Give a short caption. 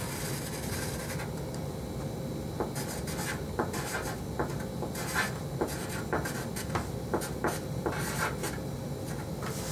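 Handwriting: faint, irregular short scratching strokes and ticks of a writing tool on a surface as a math expression is written out.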